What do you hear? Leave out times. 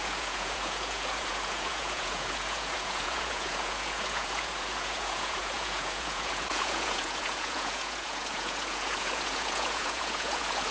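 Water spouting from a bamboo pipe and splashing onto the rocks of a shallow stream, a steady rush of running water.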